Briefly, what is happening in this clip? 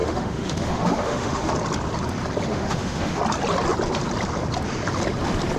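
Wind buffeting the microphone over the sea, with water splashing and lapping as a kayak is paddled with a double-bladed paddle.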